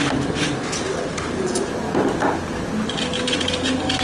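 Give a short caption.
Kitchen knife slicing onion on a plastic cutting board: scattered knocks and clicks of the blade meeting the board.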